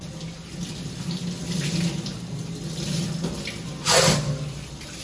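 Kitchen tap running into a stainless steel sink, with a brief louder splash about three and a half seconds in.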